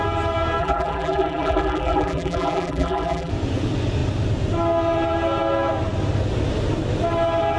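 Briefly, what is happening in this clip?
CSX freight locomotive's multi-chime air horn sounding a string of blasts.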